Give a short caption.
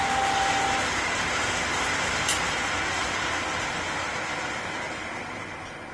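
Schaublin SV-51 milling machine running.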